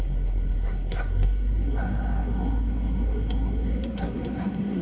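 Diesel engine of an XCMG XE135B hydraulic excavator, heard from inside the cab, running at raised speed after the throttle dial is turned up. It is a steady, loud low rumble that eases off slightly about four seconds in.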